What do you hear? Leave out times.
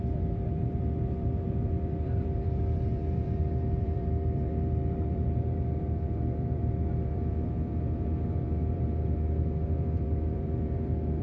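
Cabin noise inside a Boeing 737-800 climbing after takeoff: a steady, loud rumble of its CFM56-7B engines and the rushing air, with a few steady hum tones over it.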